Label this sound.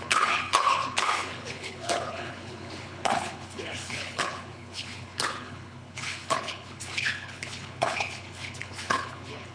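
pickleball paddle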